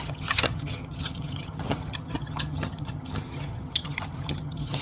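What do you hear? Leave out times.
Close-miked eating: a person chewing and biting corn on the cob from a seafood boil, with many small wet mouth clicks and four louder crunching bites spread through.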